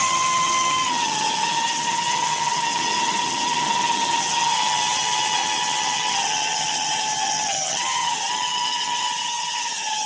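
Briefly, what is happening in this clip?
Small RC aircraft's electric motors whining steadily at a high pitch, wavering slightly.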